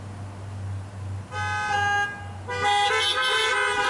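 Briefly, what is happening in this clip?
Several car horns honking in overlapping blasts, some long and some short.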